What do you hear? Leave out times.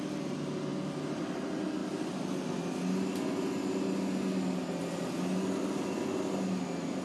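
Interior drone of a 2009 Orion VII NG hybrid city bus, its drivetrain running steadily while the bus stands.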